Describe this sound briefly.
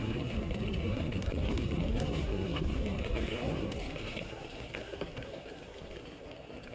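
Mountain bike ridden over dirt singletrack, heard from a camera on the bike or rider: tyre rumble and wind buffeting on the microphone, with occasional sharp clicks and rattles from the bike.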